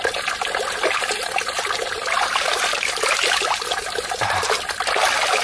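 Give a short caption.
Water trickling and splashing steadily.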